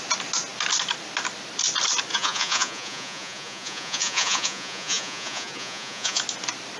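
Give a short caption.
Computer keyboard typing, faint, in short runs of keystrokes broken by brief pauses.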